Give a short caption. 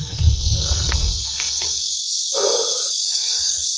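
Steady, shrill chorus of insects.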